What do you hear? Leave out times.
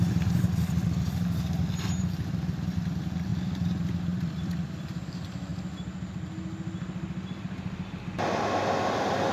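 Cargo trucks' diesel engines running as they pass close by one after another, the engine note slowly falling.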